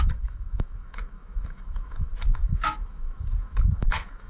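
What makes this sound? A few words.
trowel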